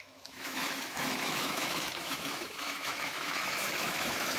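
Crumpled newspaper packing rustling and crackling as it is pulled by hand out of a cardboard box, starting about a second in.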